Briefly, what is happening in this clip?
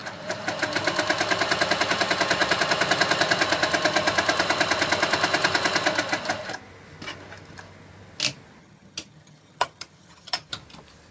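Singer Professional straight-stitch sewing machine stitching through fabric in two runs.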